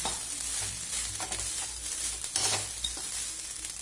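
Steel spoon stirring cooked rice into a hot oil tempering in a kadai: a steady frying sizzle, with a few scrapes of the spoon against the pan.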